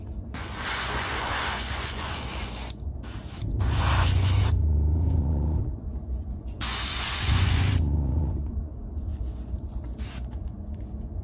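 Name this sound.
airbrush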